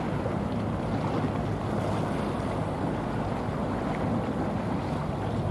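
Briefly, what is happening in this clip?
Wind buffeting the microphone over the wash of water in a busy strait, with a low, steady hum underneath.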